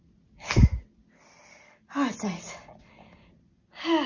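A woman sneezes once, loudly, a little under a second in, then makes a brief voiced sound about two seconds in. She is getting over a cold.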